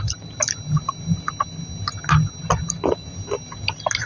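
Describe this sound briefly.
Close-miked chewing, with irregular wet mouth clicks and smacks as food is chewed.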